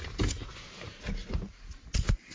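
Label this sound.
car keys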